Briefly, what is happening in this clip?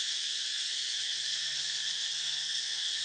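Steady insect chorus: a continuous high-pitched shrill buzz that never lets up.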